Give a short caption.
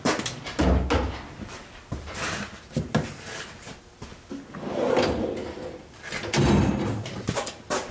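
Metal tool chest drawer being handled.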